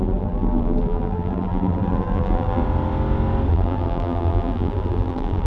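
A 2012 BMW 535i's turbocharged straight-six accelerating, heard from inside the cabin. The engine's pitch rises for about four seconds, drops as the automatic shifts up, then climbs again, over a steady low road rumble.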